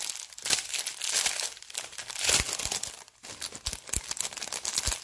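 Clear plastic packaging crinkling and rustling in uneven bursts as it is handled, with a few short dull knocks near the end.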